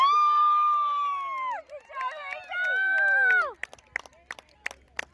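A spectator cheering a goal: two long, held, high-pitched yells, the second pitched higher, each falling off at its end, followed by hand clapping at about three claps a second.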